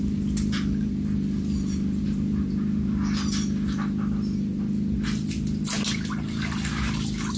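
Water swishing and dripping as a hand net is dragged through shallow water and lifted out, in a few scattered splashes. A steady low hum runs underneath.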